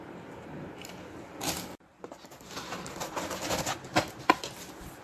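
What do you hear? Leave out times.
Hands handling unboxing packaging and parts: rustling of plastic wrap and scraping and rubbing of a moulded pulp-fibre tray and cardboard.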